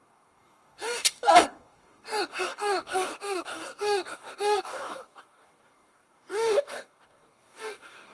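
A man gasping and sobbing in panic. There is a sharp cry about one and a half seconds in, then a run of about ten quick, pitched, sobbing gasps, one more cry about six and a half seconds in, and weaker shaky breaths near the end.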